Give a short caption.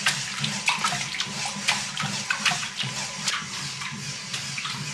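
Water sloshing and splashing in a glass aquarium tank as waves from a LEGO Technic wave generator break against a small LEGO sea wall. It starts as a steady hiss.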